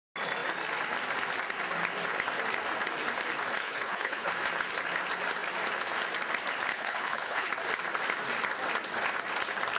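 Theatre audience applauding steadily during a curtain call, cutting in abruptly just under half a second in after a moment of silence.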